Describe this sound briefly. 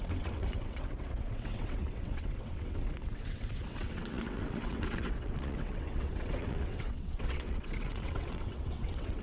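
Mountain bike riding fast down a dirt singletrack: wind rushing over the camera microphone, with tyre noise and the bike's clatter and small knocks over the rough trail.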